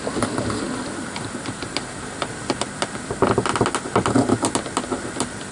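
Small craft-knife blade shaving slivers off a wooden twig. It is faint at first, then a quick run of small clicks and scrapes begins about halfway through.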